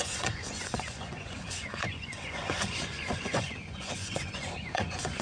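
Plastic steering-column cover of an Infiniti Q50 being pressed into place by hand, its clips snapping in with four sharp clicks spread over several seconds.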